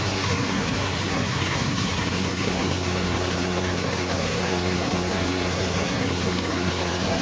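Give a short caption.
Truck's diesel engine running steadily, heard from inside the cab with road noise.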